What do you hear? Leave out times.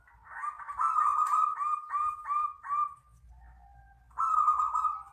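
Local wild-type zebra dove (perkutut) cooing.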